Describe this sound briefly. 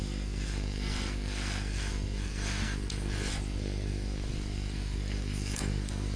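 Steady low electrical hum.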